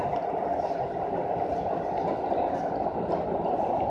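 Ryomo Line local electric train running along the track, heard from inside the front car behind the driver's cab: a steady rumble of wheels on rail and running noise, with a couple of light clicks near the end.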